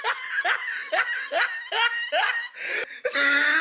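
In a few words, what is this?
laughter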